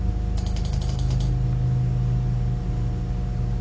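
Computer mouse button clicked rapidly, about ten quick clicks in under a second, over a steady low hum.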